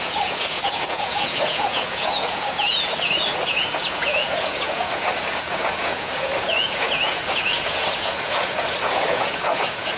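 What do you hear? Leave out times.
Wild birds calling around an African waterhole: repeated runs of short, quick chirps over a lower layer of chattering calls.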